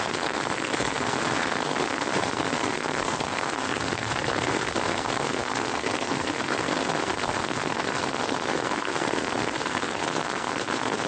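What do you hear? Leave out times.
Heavy rain falling steadily onto open water: a dense, even hiss of countless drops that holds unchanged throughout.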